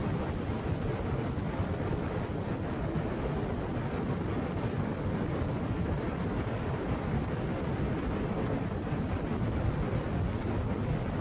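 Steady rush of wind and road noise from a moving vehicle on the ride, with a few faint ticks near the end.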